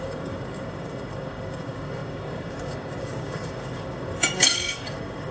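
A metal spoon scraping softly inside a foil-wrapped baked potato, then two quick ringing clinks of the spoon against a ceramic plate about four seconds in.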